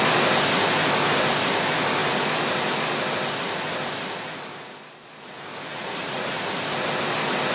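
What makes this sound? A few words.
static noise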